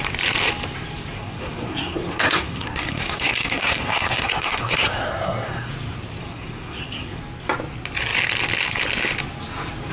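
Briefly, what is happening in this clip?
Small clear plastic zip-lock bags crinkling as they are handled and opened, in several bursts, with scattered light clicks of the small mount parts inside.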